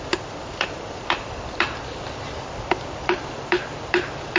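Wooden baton striking the spine of a knife to drive the blade into a green stick, cutting a notch for a pot hanger: about eleven sharp knocks, roughly two a second, with a short pause about one and a half seconds in.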